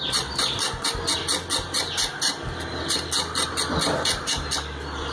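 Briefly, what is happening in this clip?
Kitchen knife blade scraping the skin off a red carrot.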